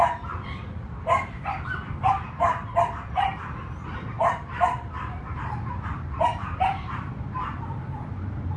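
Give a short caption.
Dogs barking and yipping in short, sharp barks, many in quick runs with brief pauses between.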